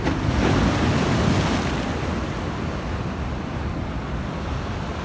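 Sea surf washing against a concrete tetrapod breakwater, one wave surging up loudly about half a second in and then settling into a steady wash, with strong wind buffeting the microphone.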